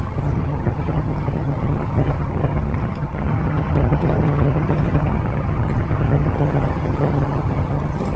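Wind buffeting the microphone of a camera on a moving bicycle: a steady deep rumble that swells and dips unevenly.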